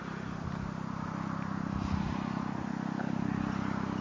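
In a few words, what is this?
helicopter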